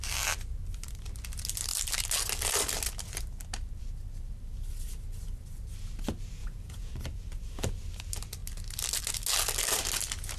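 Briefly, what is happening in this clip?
Trading card packs from a Bowman baseball Mega Box being torn open, wrappers ripping and crinkling, with scattered clicks and rustles as the box and packs are handled.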